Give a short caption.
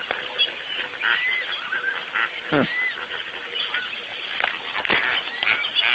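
A flock of waterbirds honking and calling.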